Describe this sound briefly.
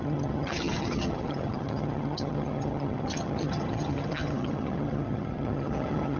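Truck driving slowly, heard from inside the cab.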